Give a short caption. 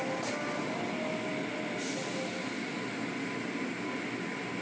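Automatic car wash heard from inside the car: water jets spraying and hanging cloth curtain strips sweeping over the car body make a steady rushing noise, with a few sharp slaps against the car.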